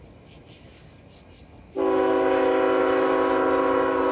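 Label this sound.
train horn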